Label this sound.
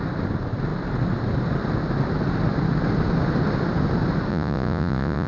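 RC airplane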